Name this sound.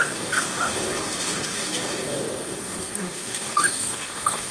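puppy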